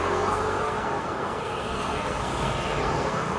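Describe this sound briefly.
Steady road and traffic noise from riding an e-bike in city traffic.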